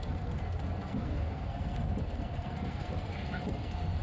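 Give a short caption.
1929 Ford Model A pickup's four-cylinder engine and drivetrain running down the road, heard from inside the drafty cab as a steady heavy rumble with road and wind noise.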